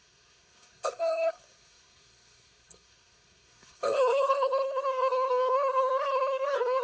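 Small dog whining: a brief whine about half a second in, then one long, steady, high whine lasting about three seconds from about halfway through. The whining is jealousy, a bid for the affection the cat is getting.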